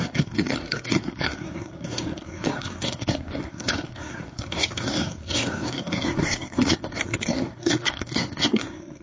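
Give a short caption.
Small pointed metal hand trowel digging and scraping into stony soil: a rapid, irregular run of scrapes and clicks as the blade strikes earth and small stones.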